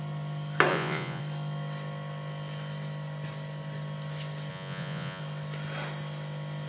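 Steady electrical hum, with one sharp knock about a second in and a light click near the end.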